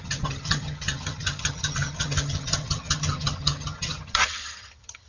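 Suzuki Intruder 1500 LC's V-twin engine idling with an even beat, then switched off with the key about four seconds in, the sound dying away within half a second.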